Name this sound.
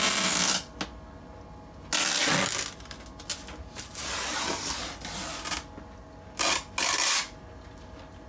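packing tape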